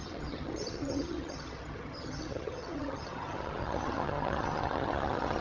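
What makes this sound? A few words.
birds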